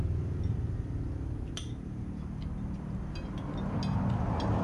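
Steady low rumble of road traffic that swells near the end as a vehicle goes by. Over it come a sharp clink of dishes and cutlery about two seconds in and a few lighter clinks later.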